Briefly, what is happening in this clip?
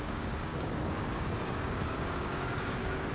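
Modified V8 street cars at full throttle in a roll race: the engine note holds steady.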